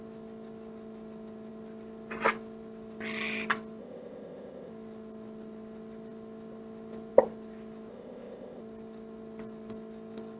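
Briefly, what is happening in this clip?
Steady low electrical hum.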